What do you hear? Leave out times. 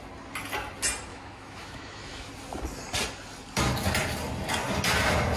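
Light knocks and clinks as a foil-lined roasting tray is handled.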